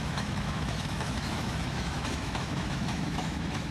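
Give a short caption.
Freight train of boxcars and covered hopper cars rolling past close by: a loud, steady run of steel wheels clattering on the rails, with continuous clicking.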